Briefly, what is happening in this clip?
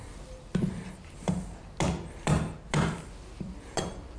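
Small carving axe hewing an alder spoon blank against a wooden chopping stump.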